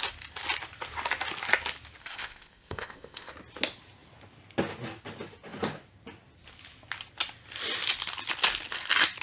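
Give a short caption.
Foil wrappers of trading-card packs (2021 Panini Chronicles Baseball) being torn open and crinkled by hand, in repeated irregular bursts of rustling.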